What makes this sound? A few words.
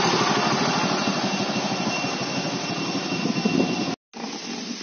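motorcycle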